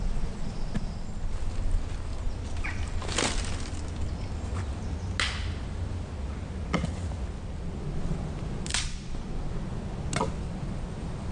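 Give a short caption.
Dry twigs and sticks being snapped by hand to lay a fire base.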